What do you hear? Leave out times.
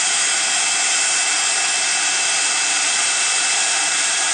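Craft embossing heat gun switching on and running steadily, its fan blowing hot air to melt embossing powder on acetate.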